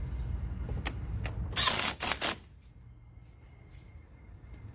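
Hand handling noise: a couple of sharp clicks, then a loud scraping, rustling burst about two seconds in, over a low rumble that stops soon after.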